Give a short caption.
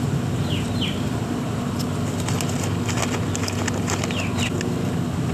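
Scattered clicks and rustles of hands planting snow peas in garden soil, over a steady low hum, with short falling bird chirps now and then.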